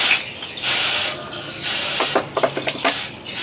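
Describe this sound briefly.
Hot steel machete blade, forged from a bearing, being quenched in a water trough: the water hisses and sputters in bursts each time the blade is dipped and moved.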